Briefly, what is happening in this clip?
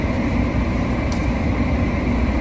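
Steady low rumble and hiss of a car's idling engine and air-conditioning blower, heard inside the cabin.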